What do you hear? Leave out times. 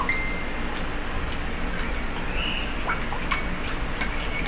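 Metal spoon clinking against the inside of a ceramic mug as a drink is stirred: a scattered run of light clicks with a few short ringing chinks, over a steady low hum.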